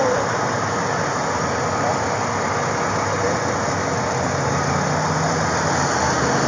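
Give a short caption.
Passing car traffic at a street intersection: steady road and engine noise.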